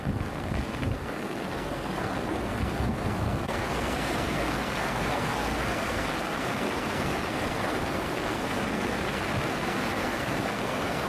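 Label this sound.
floodwater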